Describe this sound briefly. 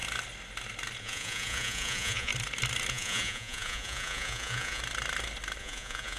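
Go-kart's Subaru EX17 single-cylinder four-stroke engine running under throttle as the kart drives, heard from on board.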